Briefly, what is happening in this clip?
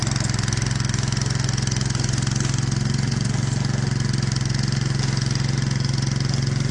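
Snowblower's gas engine running steadily, a constant low hum.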